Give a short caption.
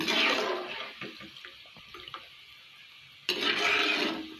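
Sliced bitter gourd being stirred and lifted in hot frying oil in a wok with a long-handled skimmer.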